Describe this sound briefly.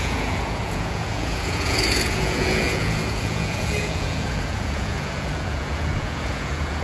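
Road traffic.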